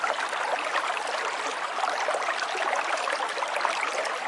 Fish Release
Fish being released into a river
fish, swimming